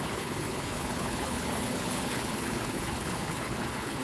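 Steady low hum and hiss of background room noise, with no distinct event.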